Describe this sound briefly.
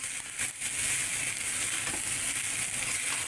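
Cooked rice stir-fried in a metal kadai with hot oil and spices: a steady sizzle, with the spatula scraping and clicking against the pan.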